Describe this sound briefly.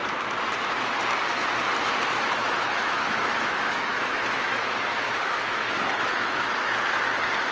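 Atlas O gauge model train, a Southern F3 diesel locomotive pulling its cars, running around a table-top track loop.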